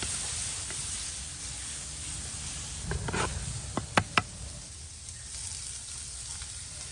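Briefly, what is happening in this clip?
Chicken, egg and vegetables sizzling steadily in a clay frying pan over a fire.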